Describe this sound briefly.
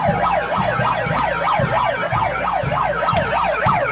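A yelping siren.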